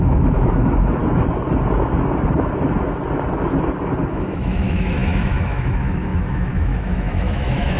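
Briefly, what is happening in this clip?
A freight train of tank cars rolling past, a steady low rumble with wind buffeting the microphone.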